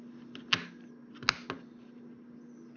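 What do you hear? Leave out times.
Small hard-plastic clicks and taps of a Sony WF-1000XM4 earbud being handled and seated in its charging case, with the case lid shutting. There are about ten light clicks.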